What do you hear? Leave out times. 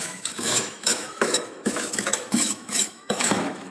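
A large metal spoon scrapes and digs through thick, packed frost inside a freezer compartment.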